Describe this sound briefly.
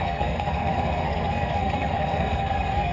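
IMCA Hobby Stock race car engine idling steadily, heard from inside the car's cockpit.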